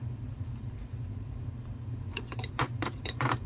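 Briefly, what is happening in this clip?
Light clicks of a thin tool tapping against a small glass bowl of white glue.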